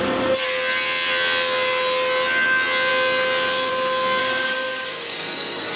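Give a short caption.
A sequence of woodworking tool sounds: a handheld torch hissing over a wooden slab.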